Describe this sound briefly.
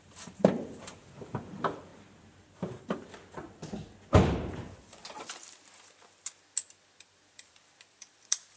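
A series of knocks and thunks from a race car's door and cockpit.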